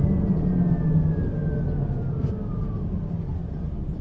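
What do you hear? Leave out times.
Mercedes-Benz O 530 G Citaro articulated bus with a Voith automatic gearbox, heard on board as it slows. The engine and drivetrain tones fall steadily in pitch together with a thin high whine.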